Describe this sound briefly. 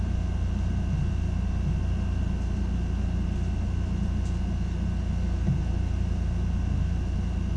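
Steady low hum and rumble of room noise with a faint even hiss and two faint high steady tones, such as an air conditioner makes, and a few faint clicks from the trumpet being handled while its bell is rubbed with a microfiber cloth.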